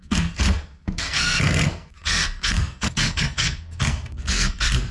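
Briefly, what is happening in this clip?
Cordless drill run in short bursts, drilling into a new mahogany board.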